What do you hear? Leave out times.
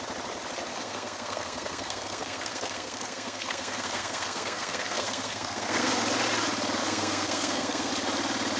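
Suzuki DR650's single-cylinder four-stroke engine running at low, varying throttle over a steady rush of noise.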